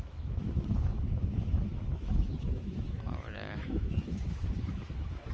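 Wind buffeting the phone's microphone at open water, a gusting low rumble. A brief faint wavering call or voice comes midway.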